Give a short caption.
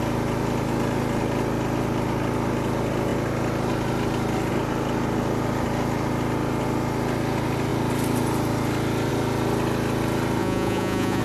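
Riding lawn mower's engine running steadily at an even pitch while the mower drives across the lawn.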